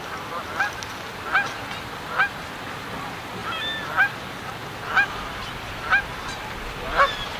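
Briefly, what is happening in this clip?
Canada geese honking.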